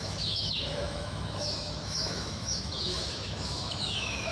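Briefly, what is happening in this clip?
Small birds chirping.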